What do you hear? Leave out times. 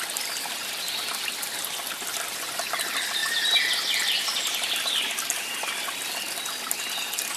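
Steady trickle of running water, like a small stream.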